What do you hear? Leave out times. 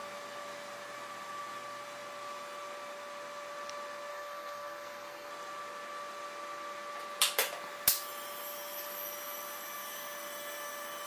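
Small cooling fan whirring steadily at a constant pitch, having just spun up to speed.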